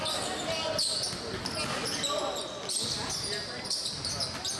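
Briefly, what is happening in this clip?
Basketball dribbled on a hardwood gym floor during a game, the bounces echoing in the hall, with players' and spectators' voices throughout.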